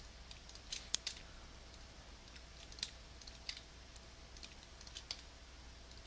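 Scattered, irregular clicks of a computer mouse and keyboard, faint, over a low steady electrical hum.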